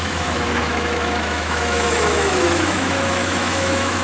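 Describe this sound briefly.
Komatsu PC210 crawler excavator's diesel engine running under load, its hydraulic whine shifting in pitch as the arm digs, swings and dumps sand and stone into a small dump truck.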